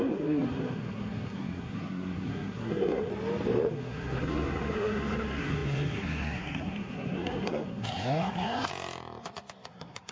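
BMW M2's turbocharged straight-six accelerating hard, revs rising sharply just after the start and again near the end. In the last half-second it gives a rapid crackle of exhaust pops.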